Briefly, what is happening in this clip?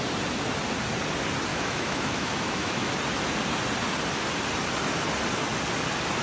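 Small waterfall pouring over rock slabs into a pool: a steady, unbroken rush of falling water, close and loud.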